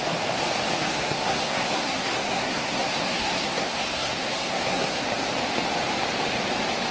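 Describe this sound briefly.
Muddy floodwater rushing down a hill road like a river, a steady unbroken roar of running water from landslide runoff.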